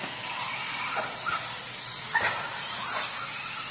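Radio-controlled off-road buggies racing on a dirt track: a steady high-pitched hiss and whine from their electric motors and tyres, with one car's whine rising and falling about three seconds in.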